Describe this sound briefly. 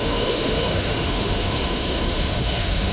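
Steady rumble of a freight train's loaded gravel hopper cars rolling past.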